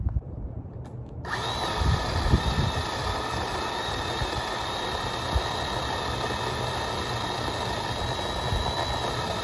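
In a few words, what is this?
pole saw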